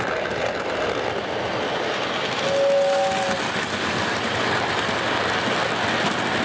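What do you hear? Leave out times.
O gauge model trains rolling past on the layout track, a steady rumble and rattle of wheels and cars.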